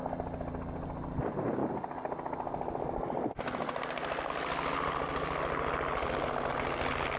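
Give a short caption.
Robinson R44 Clipper II helicopter, its six-cylinder Lycoming piston engine running under the fast, even chop of the two-bladed main rotor.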